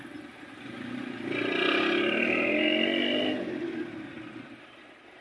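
Vehicles idling and creeping in jammed street traffic. A louder pitched vehicle sound rises about one and a half seconds in and fades away after about four seconds.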